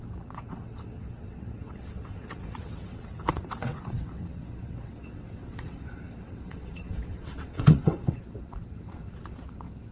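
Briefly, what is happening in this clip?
A cat crunching dry kibble from a ceramic bowl: scattered small crunches and clicks, with a few louder clicks, over a steady high hiss.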